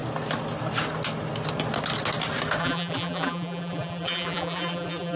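Metal kitchen tongs clicking and clacking against boiled crab shells, a steel stockpot and a metal sheet pan as cooked crabs are lifted out and set down, in a scatter of sharp knocks, with the loudest about a second in and about four seconds in. A steady low hum runs underneath.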